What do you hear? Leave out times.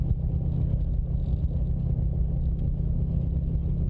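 Car engine running at driving speed, heard from inside the cabin over steady tyre rumble on a gravel road.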